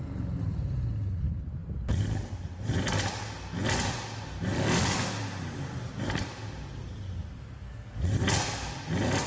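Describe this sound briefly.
Audi RS6 C7's twin-turbo V8, tuned to about 715 hp, with catless downpipes on the stock exhaust, revving from stationary.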